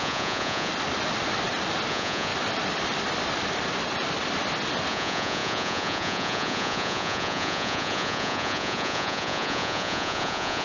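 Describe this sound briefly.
Mountain stream rushing.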